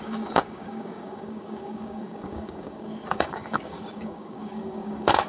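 Sharp crunches of a hard, brittle clay chunk being bitten: three crunches, the last a quick double crunch about five seconds in and the loudest. A faint steady low hum runs underneath.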